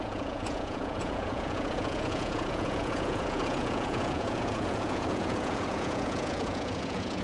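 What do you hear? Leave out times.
Class 33 diesel locomotive hauling a passenger train past, its Sulzer engine growing louder as it approaches and passes.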